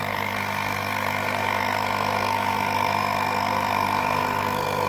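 Nespresso NX100 capsule machine's vibratory water pump running with a steady loud buzz, pumping against a capsule to build brewing pressure.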